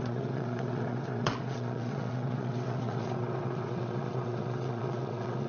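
A steady low machine hum, with the light rustle and taps of flour being shaken through a round metal sieve into a basin. One sharp knock comes about a second in.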